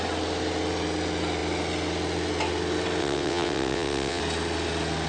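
Komatsu PC45MR mini excavator's diesel engine running steadily under work as the machine digs, a constant low hum.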